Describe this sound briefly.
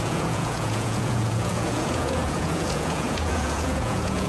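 Steady rain falling, an even hiss.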